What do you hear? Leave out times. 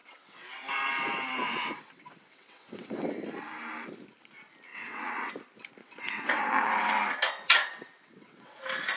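Charolais cattle in a pen mooing and bawling, about eight separate calls one after another, some low and some high-pitched.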